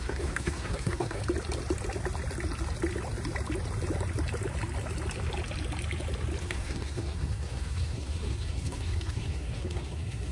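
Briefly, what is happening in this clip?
Steady trickling and splashing of running water from a backyard koi pond's small waterfall and bubbling fountain.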